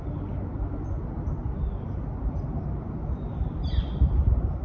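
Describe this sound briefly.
Birds chirping and calling in short scattered notes.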